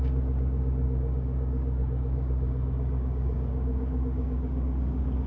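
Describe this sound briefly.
2005 Ford GT's supercharged 5.4-litre V8 idling steadily, still warming up after a cold start.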